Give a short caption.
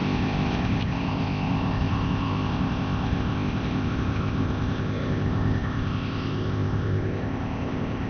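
Small gas-powered mini tiller (front-tine cultivator) engine running steadily while its tines churn through garden soil, with scattered short clicks over the engine note.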